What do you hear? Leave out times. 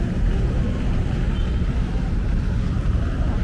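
Steady low rumble of open-air ambience, with faint voices of people in the background.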